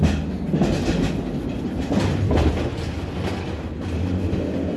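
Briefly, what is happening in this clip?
Loading-dock clatter: a few sharp metal knocks.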